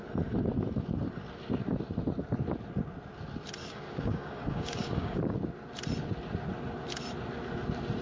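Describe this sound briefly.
EMD GP9 diesel locomotive's 16-cylinder two-stroke engine pulling a freight with a steady drone, with gusts of wind buffeting the microphone.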